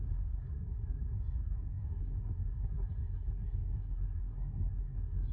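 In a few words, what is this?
diesel locomotive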